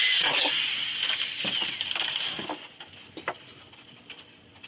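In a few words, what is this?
power drill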